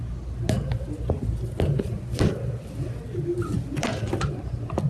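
Handling noise in a wire guinea pig cage: about six sharp clicks and taps at irregular spacing as a hand moves through the hay, with faint rustling between them.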